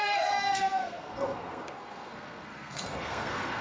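A woman screams as she drops backward off a bridge on a bungee jump: one high, held scream lasting about a second, followed by a steady rushing noise.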